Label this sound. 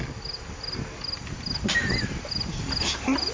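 cricket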